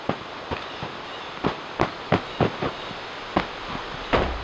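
Hands slapping and pressing a canvas bed sleeve stuffed with dry leaf litter and duff, spreading the filling even: a string of sharp, irregular slaps. Near the end comes a longer rustling of shifting leaves and canvas.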